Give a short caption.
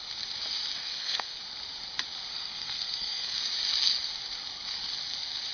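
Pork steaks sizzling on a wire grill grate over a campfire.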